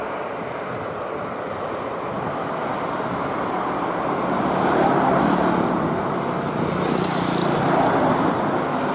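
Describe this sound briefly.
Airbus A320neo jet engines at take-off thrust during the take-off roll.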